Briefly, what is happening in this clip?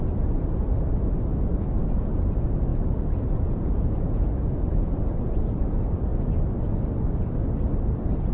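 Steady low rumbling noise, strongest in the bass, with no changes or distinct events.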